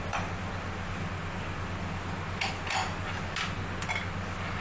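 Steel spoon clicking against a bowl of dry spiced gram-flour and peanut mixture: a handful of sharp taps, most of them in the second half, over a steady low hum.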